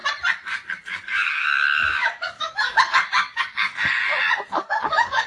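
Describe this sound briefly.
Hard, high-pitched laughter in rapid, continuous peals.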